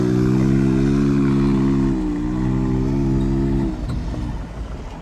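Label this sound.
vehicle engine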